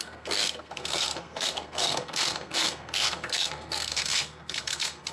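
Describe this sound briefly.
Socket ratchet clicking in repeated quick bursts as it is swung back and forth, undoing the mounting bolts of a motorcycle's rear brake caliper.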